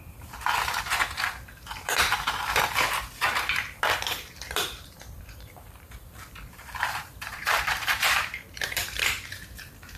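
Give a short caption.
Two cats chewing and crunching food from a foam tray: irregular runs of short crisp crunches, with a few brief pauses.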